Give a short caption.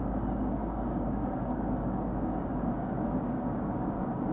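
Steady cabin drone of a Boeing 767-300ER in cruise: engine and airflow noise heard from inside the passenger cabin, even throughout.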